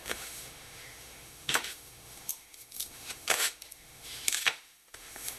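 Several short, sharp taps and clicks, a second or so apart, from hands handling trading cards and a card box on a tabletop.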